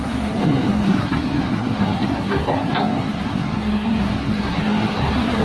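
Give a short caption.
Diesel engine of a JCB tracked excavator running steadily as the machine digs and swings, with a low steady drone.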